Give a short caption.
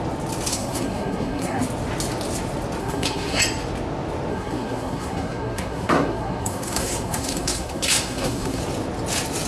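Scattered clinks and taps of kitchen utensils and dishes on a table, over a steady faint hum.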